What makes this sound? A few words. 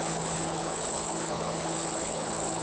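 cricket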